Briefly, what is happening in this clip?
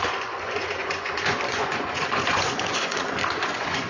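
Playmobil RC train running on plastic track, a rapid mechanical clatter of the motor and wheels.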